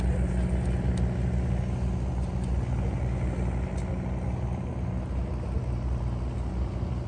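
Small motorboat engine running with a steady low drone that slowly fades as it moves off, with a few faint clicks over it.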